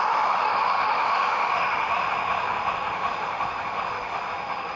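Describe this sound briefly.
HO scale model of a Union Pacific 4-6-6-4 Challenger steam locomotive running along the track with its DCC sound decoder playing steam locomotive sounds.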